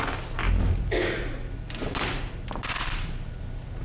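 Handling noises as a cellist settles onto a stage chair with the cello: a low thud about three-quarters of a second in, some shuffling, and a sharp rattle of clicks near three seconds in.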